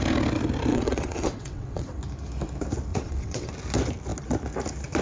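Scissors cutting through packing tape and cardboard on a shipping box: a scratchy rasping of blade on tape and cardboard. Sharp clicks come through it, the loudest about four seconds in and again just after five.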